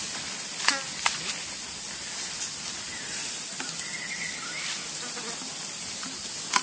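Steady, high-pitched drone of insects, with a few short sharp clicks: two about half a second in and two close together near the end.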